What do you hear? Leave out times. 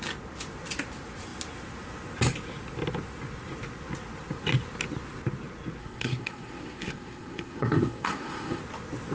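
Tarot deck being shuffled by hand: soft, irregular card flicks and taps.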